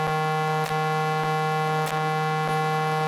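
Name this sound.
toy keyboard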